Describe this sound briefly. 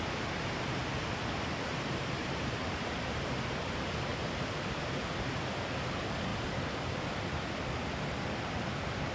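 Steady rush of a mountain creek cascading over low rock ledges and tumbling through rocky rapids.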